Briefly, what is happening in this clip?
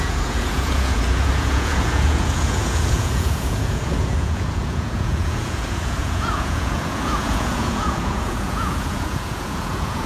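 Street traffic noise.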